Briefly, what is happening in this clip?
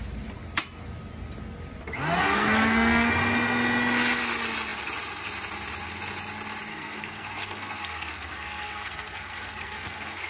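Two sharp clicks.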